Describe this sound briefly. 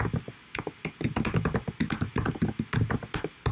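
Typing on a computer keyboard: a rapid, irregular run of keystrokes as a line of code is entered.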